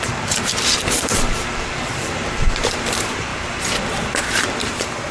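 Trading cards handled by hand on a table: scattered soft rustles and light sharp clicks, with a few louder clicks about one and a half, two and a half and four and a half seconds in.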